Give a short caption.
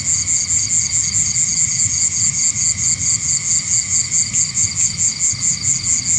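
Insects chirring in chorus.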